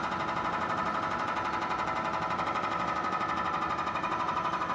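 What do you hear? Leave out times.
Hydraulic breaker on a Caterpillar 420E backhoe loader hammering pavement with a loud, fast, steady rattle.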